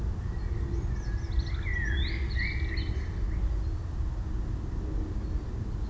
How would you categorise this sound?
Soundscapes > Nature